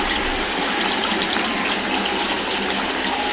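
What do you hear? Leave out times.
Mutton sizzling and bubbling in its own juices in a steel kadai, slow-fried for kosha with no water added.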